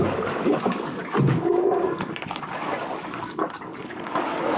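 Seawater sloshing and lapping against the boat's hull, with a few light knocks.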